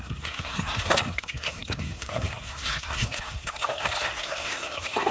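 A stream of water pouring into a large iron wok and splashing over a goat's head that is being rubbed clean by hand, as the water pools and churns in the pan.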